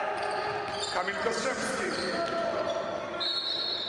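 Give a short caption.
Basketball being played in a large sports hall: sneakers squeaking on the wooden court, the ball bouncing, and players and onlookers shouting, all echoing in the hall.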